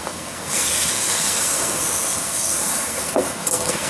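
Putty knife spreading and smoothing construction adhesive across a foam base: a faint, steady scraping hiss. It ends in a sharp tap a little over three seconds in, followed by a smaller one.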